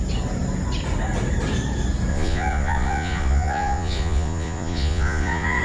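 A rooster crowing faintly over a low steady hum, its call becoming clearer from about halfway through.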